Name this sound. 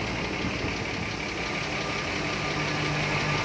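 bulldozer engine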